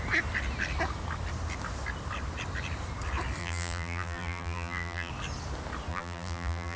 lippstadt, ducks
typical sound of this city ("venice of westphalia"). a flock of water birds: ducks, coots, swans etc.
recorded june 23rd, 2008.
project: "hasenbrot - a private sound diary"
Lippstadt, Germany